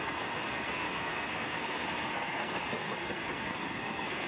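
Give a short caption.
Loaded coal hopper wagons of a freight train rolling past at speed: a steady loud rumble and clatter of wheels on the rails, with a faint high ringing running through it.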